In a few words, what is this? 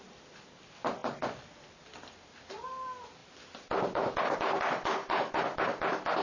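cat spanking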